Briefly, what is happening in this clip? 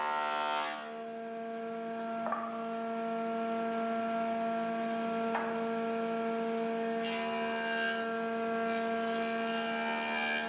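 Combination jointer-planer running with a steady motor hum, its cutterhead hissing as a wooden board is fed across it in three passes.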